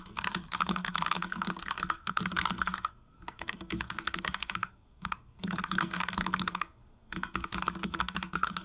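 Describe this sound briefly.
Typing on a stock NuPhy Halo 96 mechanical keyboard with Milky Gateron Yellow linear switches, lubed with Krytox 205g0 and fitted with switch films.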